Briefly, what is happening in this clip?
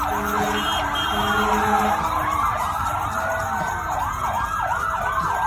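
Several emergency-vehicle sirens wailing at once, their rising and falling tones overlapping, with car horns honking in short blasts throughout.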